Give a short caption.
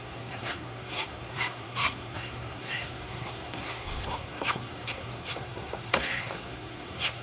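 Metal fork stirring scrambled eggs in a nonstick frying pan, the tines scraping and clicking against the pan at an irregular pace.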